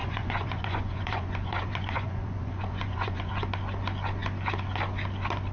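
Metal spoon stirring a thin white-glue-and-water mixture in a plastic bowl: quick, irregular clicks and scrapes of the spoon against the bowl, easing off briefly a little after one and a half seconds in. A steady low hum underneath.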